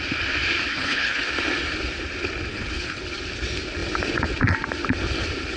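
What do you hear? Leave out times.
Skis scraping and hissing over packed, tracked-up piste snow during a downhill run, growing louder in several surges as the skier turns, with scattered clicks.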